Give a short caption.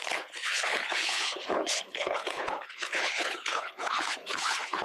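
A cardboard shipping box being opened by hand: the flaps are pulled apart and the cardboard rustles and scrapes unevenly as the tin inside is worked out.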